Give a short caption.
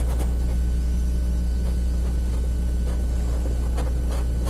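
Paintbrush scratching lightly over canvas in short, irregular strokes as acrylic paint is dry-brushed on, over a steady low electrical hum.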